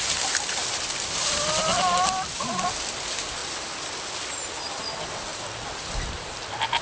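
A domestic hen calls with a drawn-out, wavering note about one and a half seconds in, followed by a shorter call, over a steady background hiss. A short, rapidly pulsing call starts near the end.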